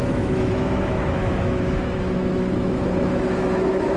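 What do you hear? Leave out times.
Jet ski engine running steadily at cruising throttle.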